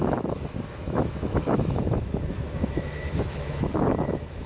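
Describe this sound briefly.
McDonnell Douglas MD-90's twin rear-mounted IAE V2500 turbofans idling as the airliner taxis, with a steady high whine. Wind buffets the microphone throughout and is the loudest sound.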